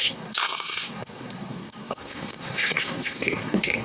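Plastic wrapper of a small Purin Daifuku candy crinkling as it is handled close to the microphone, in sharp bursts at the start and a dense crackling run through the second half.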